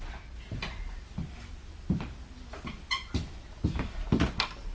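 A series of separate knocks and clunks, about eight over a few seconds, as of things being handled and set down, with a brief high squeak about three seconds in.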